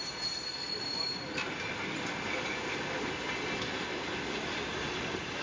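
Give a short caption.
A diesel-hauled passenger train pulling out slowly.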